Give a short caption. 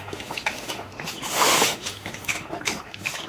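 People slurping and chewing hot dry noodles (reganmian) in repeated wet bursts, with chopsticks clicking on dishes.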